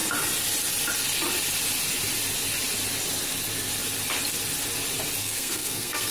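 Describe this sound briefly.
Chopped onions sizzling in hot oil in a small pot, a steady faint hiss.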